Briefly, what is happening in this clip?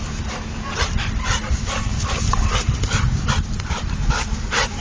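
Large dogs play-fighting, with their vocal sounds and many short, sharp sounds of the scuffle coming thick and fast.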